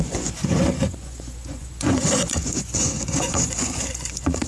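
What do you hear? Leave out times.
Handling noise close to the microphone: rustling and scattered sharp clicks and knocks as the camera is moved about.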